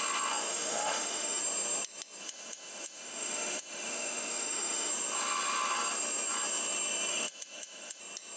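Cup wheel of an Oliver HD300 tool grinder grinding the cutting edge of an 82-degree countersink, a steady grinding hiss with a high whine, in two passes. Between passes the work comes off the wheel and a quick run of short clicks follows as the indexing head is turned to the next edge.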